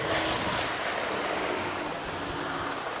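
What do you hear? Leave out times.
Model train on three-rail tubular track running up close and passing the microphone.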